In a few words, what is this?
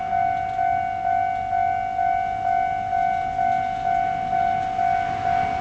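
crossing bell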